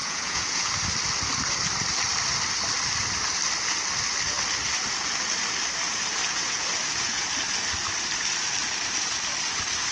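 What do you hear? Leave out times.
Park fountain's several water jets splashing steadily into its pool: a constant rush of falling water.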